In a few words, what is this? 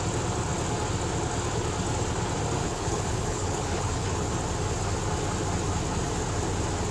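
truck engine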